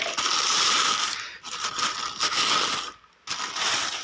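Plastic wrapping crinkling as a new air filter element is unwrapped, in a run of rustles with a brief pause near the end.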